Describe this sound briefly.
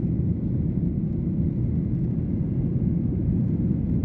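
Steady cabin noise inside a Boeing 737-800 airliner in flight: the low roar of its CFM56-7B turbofan engines and the rushing air, with a faint steady whine over it.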